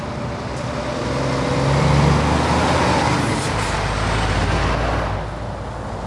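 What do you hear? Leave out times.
Articulated lorries driving past one after another with their diesel engines running, alongside tyre and road noise.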